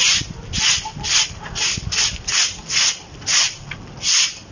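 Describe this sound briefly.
Short straw hand broom sweeping a dry, dusty concrete rooftop.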